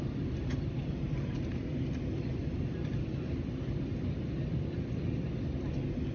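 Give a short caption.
Steady jet airliner cabin noise inside an easyJet Airbus A320-family plane in flight: a constant low rumble of engines and rushing air.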